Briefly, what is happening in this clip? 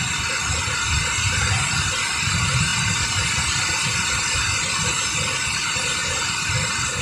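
Steady rushing hiss of water pouring over a dam spillway, with wind buffeting the microphone in irregular low rumbles.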